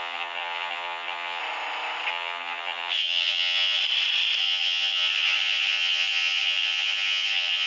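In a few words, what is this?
angle grinder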